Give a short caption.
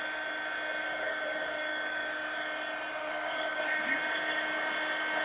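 Handheld electric hot-air dryer running steadily with a fan whine, drying wet paint on a pumpkin.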